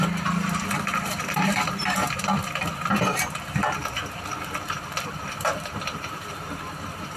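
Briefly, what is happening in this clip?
Metal spatula and steel plate clinking and scraping against an iron kadai as ginger paste is tipped into the pan.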